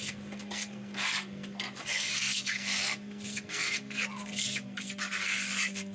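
A plasterer's float rubbing back and forth over a fresh base coat of stucco, repeated rasping strokes two or three a second, floating the coat out level. A steady low hum runs underneath.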